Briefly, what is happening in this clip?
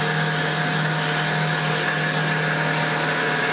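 Alligator HD400LR-H heavy-duty bandsaw, with a 34 mm blade, running through a cut in metal stock. It makes a loud, steady, even machine noise: a low motor hum under the higher sound of the blade cutting.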